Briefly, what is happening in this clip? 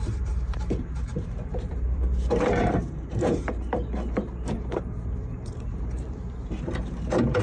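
Knocks and clicks of an old 6-volt car battery being set into its compartment under the seat and its cable clamps worked onto the terminals by hand.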